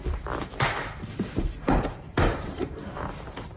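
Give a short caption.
Carpet installation tool work: an irregular run of sharp clicks and knocks.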